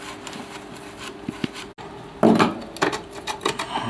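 Metal engine parts clinking and knocking as a connecting-rod cap is worked off the crankshaft of a Mercedes M102 engine: one loud knock about halfway through, then several lighter, irregular clinks.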